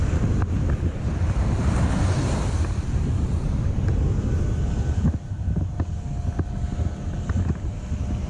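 Wind buffeting the microphone in a heavy, steady rumble, over the wash of ocean surf on the beach.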